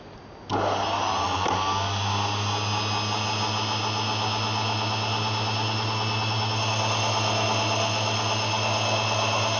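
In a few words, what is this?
lathe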